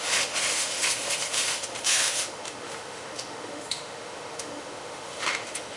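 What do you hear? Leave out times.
Paper sandwich wrapper crinkling and rustling in irregular bursts as it is peeled back from a sub sandwich by hand, over a faint steady hum.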